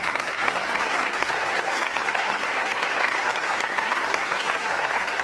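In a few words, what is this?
audience applause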